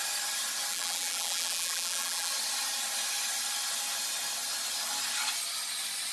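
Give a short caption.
Wood-Mizer LT15 portable bandsaw mill running on its electric motor, the band blade sawing steadily along a squared timber cant.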